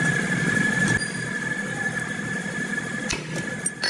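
Workshop machinery running with a steady high whine and a low rumble that falls away about a second in, then a few sharp metallic clinks near the end as the spanner and hub nut are worked on the drum-brake hub.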